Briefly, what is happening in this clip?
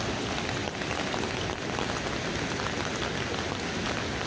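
Steady rain falling on an umbrella overhead: an even hiss with many separate drops ticking on the canopy.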